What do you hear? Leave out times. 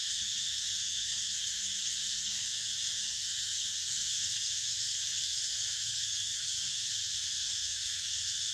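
Steady, unbroken chorus of insects, shrill and high, with faint scattered ticks underneath.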